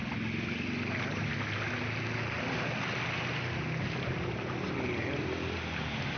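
Seawater lapping and washing around shoreline rocks, with steady wind rumbling on the phone's microphone.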